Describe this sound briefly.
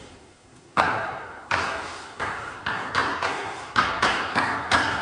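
Chalk tapping and scratching on a blackboard as an equation is written.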